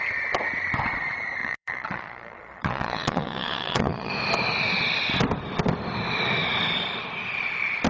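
Aerial firework shells bursting in rapid succession: sharp bangs over continuous crackling, with high tones that slowly fall in pitch. The sound cuts out briefly about one and a half seconds in, stays quieter for a second, then the bangs come thick again.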